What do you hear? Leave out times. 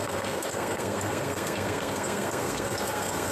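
Chicken kababs deep-frying in hot oil in a steel pot: a steady sizzling, bubbling hiss with scattered small pops and crackles.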